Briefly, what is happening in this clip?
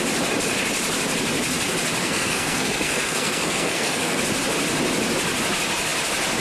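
An open passenger wagon running along the track behind a small heritage locomotive: a steady, even noise of wheels on rail and the wagon rattling.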